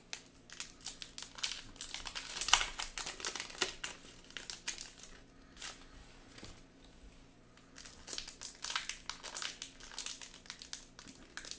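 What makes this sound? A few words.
card pack wrapper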